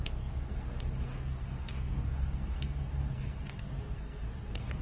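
Sharp computer mouse clicks, roughly one a second with a quick pair near the end, over a steady low hum.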